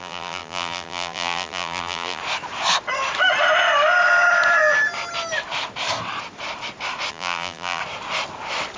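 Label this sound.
rooster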